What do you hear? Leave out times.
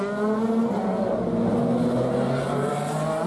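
Open-wheel race cars accelerating out of a corner one after another, engines climbing in pitch through the gears with brief drops at each upshift, several cars overlapping.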